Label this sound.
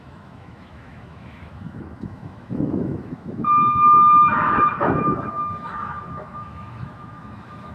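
warning siren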